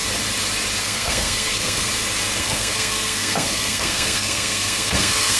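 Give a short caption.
Fish frying in a pan on a gas stove, sizzling steadily while white vinegar cooks off, with a steady hum under it. A utensil knocks against the pan a few times.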